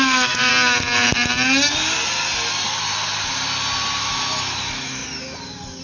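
Guangming Tool 440 W wood trimmer (compact router) with a Roman ogee bit cutting a profile along the edge of a jati Belanda pine board, its high motor whine dipping and recovering in pitch under load. About one and a half seconds in it comes off the wood and winds down, the whine falling in pitch and fading.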